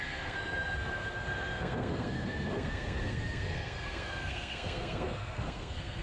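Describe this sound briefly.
Electric go-kart's motor whining over a rough rumble of running noise. The whine's pitch rises and falls several times as the kart speeds up and slows through the corners.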